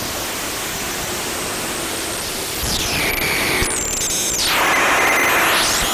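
Breadboard-built Mroztronium New Unusual Oscillator, a DIY noise circuit, playing a loud hiss of static noise that cuts in abruptly. From about two and a half seconds in, whistling tones sweep down and back up twice as a potentiometer on the circuit is turned.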